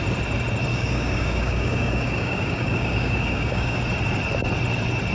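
Steady night chorus of crickets, an unbroken high trill, with a single sharp click near the end.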